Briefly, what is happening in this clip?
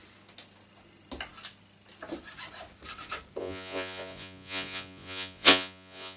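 Steel bar clamps and clamped wooden strips being handled on a wooden workbench: scattered knocks and clicks.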